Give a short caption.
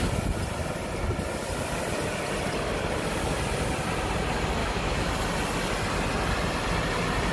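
Belt conveyor running.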